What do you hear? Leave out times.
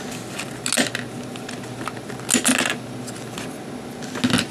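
Scattered short plastic clicks, taps and knocks as a Trackmaster toy truck is handled and taken apart.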